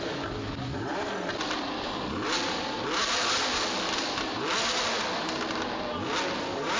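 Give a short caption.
Lamborghini Huracán LP610-4's V10 engine through a valvetronic catback exhaust, blipped repeatedly in the rising-and-falling pattern of free revving.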